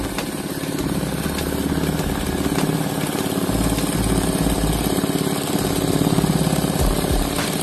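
Sewing machine running steadily at speed, its needle stitching continuously through embroidered fabric.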